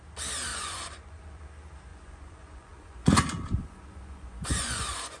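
Electric starter motor of a Komatsu 2750 27cc two-stroke brush cutter whirring in two short bursts, each rising in pitch, with a loud sharp clack between them. The starter battery is running low.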